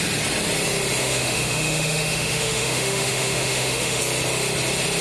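Yamaha Enticer's 125 cc single-cylinder four-stroke engine idling steadily on a swapped-in Honda CG125 carburetor while the carburetor is being adjusted.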